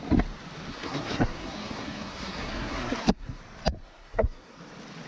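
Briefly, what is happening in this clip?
Rushing glacial stream water with wind buffeting the microphone, broken by irregular knocks of footsteps and a trekking pole on loose rock.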